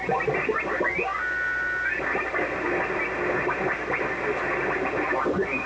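Software-defined radio (Ettus X310 running GQRX) demodulating lower sideband while being tuned across the 40-metre amateur band. Signals sweep up and down in pitch as the dial moves, with a short cluster of steady Morse or data tones about one and a half seconds in. After that comes jumbled, garbled sideband chatter and band noise, all held below about 3 kHz by the receiver's filter.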